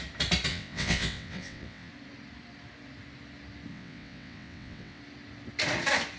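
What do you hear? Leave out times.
1955 Harley-Davidson Panhead V-twin engine, freshly restored, bored and blueprinted, being started on a run stand.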